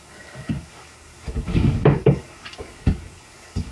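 Short metallic clicks and knocks as pliers pry a broken Oetiker clamp off a driveshaft boot: a cluster of taps in the middle and a few single knocks after.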